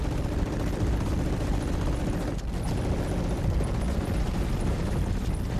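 Continuous rapid gunfire, a dense volley of shots with no break except a brief dip about two and a half seconds in.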